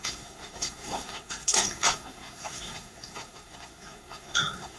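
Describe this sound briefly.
Chopsticks and a spoon clicking and clinking against bowls and plates during a meal, in scattered light taps.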